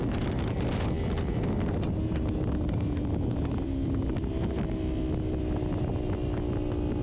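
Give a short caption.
Kawasaki Ninja 300's parallel-twin engine, breathing through a Leovince exhaust with the baffle removed, running under way. Its pitch rises and falls several times as the revs change. Steady wind rumble buffets the camera microphone underneath.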